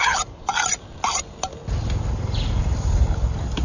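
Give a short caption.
A spoon scraping and tapping chopped onion off a plate into a pan of raw chicken.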